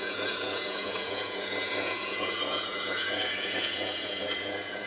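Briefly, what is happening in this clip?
Tormek wet grinder's CBN 400 wheel grinding the edge of a santoku knife: a steady rasping hiss over the motor's low hum.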